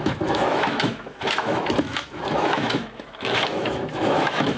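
An MDF drawer sliding in and out on metal telescoping drawer slides, about three strokes of rolling, rushing slide noise with a few sharp clicks. The drawer is running smoothly, with a 3 mm gap keeping it from rubbing on the base.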